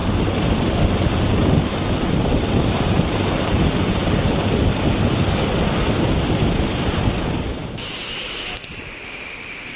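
Helicopter hovering close by: loud rotor and engine noise, with rotor wash buffeting the microphone. About seven and a half seconds in it cuts to the quieter, steady rush of a ship's churning wake.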